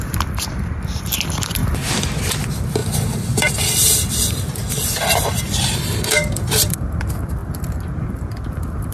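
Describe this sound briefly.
Heated vest being handled.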